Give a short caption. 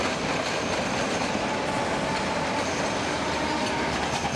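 Milan Peter Witt streetcars running over street track, their steel wheels clattering on the rails and squealing high through the curves of a junction, amid city traffic.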